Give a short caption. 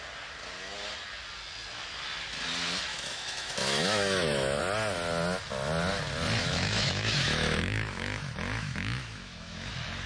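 Enduro motorcycles revving hard as they ride past, engine pitch swinging up and down with the throttle.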